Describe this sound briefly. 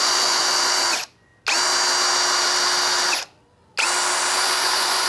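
DCK KDJZ03-13 cordless brushless drill in low gear driving a 4-inch screw into mahogany, run in five trigger pulls with short pauses between them. Each run is a steady motor whine, and the later runs are longer as the screw goes deeper.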